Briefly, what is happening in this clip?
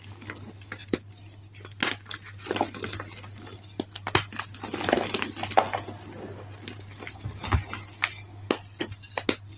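Blocks of gym chalk crushed and crumbled by hand into a tray of chalk powder: irregular crisp crunches and crackles with softer powdery rubbing between, over a steady low hum.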